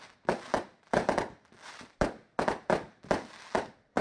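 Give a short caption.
Fireworks display.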